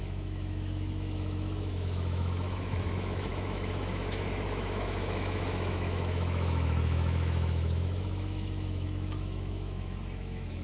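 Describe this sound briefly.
Doosan DX19 mini excavator's diesel engine running steadily as it digs and lifts buckets of soil.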